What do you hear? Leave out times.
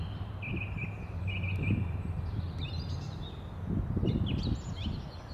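Small birds chirping in short, high trills, in two spells, over a steady low hum.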